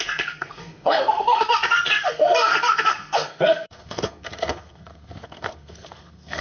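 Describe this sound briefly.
A toddler laughing loudly in repeated high-pitched bursts.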